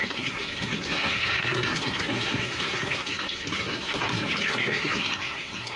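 Water pouring from a hose into the empty plastic tub of a top-loading washing machine, splashing onto the pulsator at the bottom as the tub fills.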